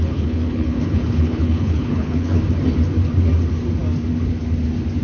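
Tram running along the street, heard from inside the car as a steady low rumble with a faint steady hum above it.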